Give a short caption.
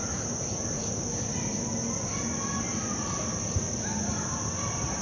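Insects trilling in a continuous high-pitched drone.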